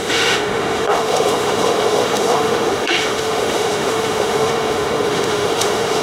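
A wooden spatula stirs and scrapes onion masala and ginger-garlic paste frying in oil in an open pressure cooker, at the bhuna stage, with a steady low sizzle. Two sharp knocks sound about two seconds apart as the spatula hits the pot.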